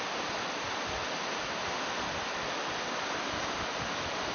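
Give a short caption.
The Gave river's current rushing over shallow rapids.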